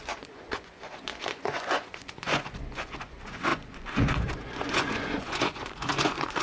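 A folding pocket knife slitting and tearing through the tape and plastic wrapping of a parcel: irregular, fairly quiet crinkles, scrapes and rips of plastic and packing tape.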